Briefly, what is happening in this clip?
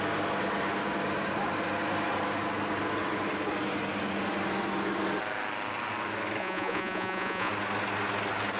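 Police helicopter hovering low overhead.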